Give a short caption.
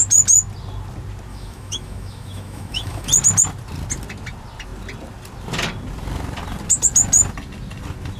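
Mixed aviary finches chirping.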